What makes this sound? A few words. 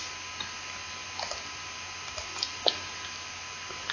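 computer mouse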